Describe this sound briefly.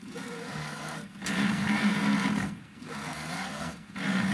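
Laser cutter's X-axis carriage pushed back and forth by hand, its toothed belt running over the drive pulley and turning the stepper motor: after a few light clicks, four whirring passes, alternately quieter and louder. It runs smooth one way and not the other, a sign the belt is not yet fully engaged with the pulley teeth.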